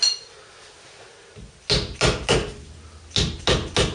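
Mallet tapping a metal dust cap onto a VW T25 front wheel hub to seat it: three sharp taps about two seconds in, a short pause, then four more.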